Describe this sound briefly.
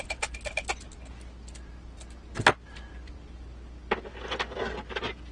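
Light clicking and clinking of small RC crawler driveshaft parts being handled and fitted together.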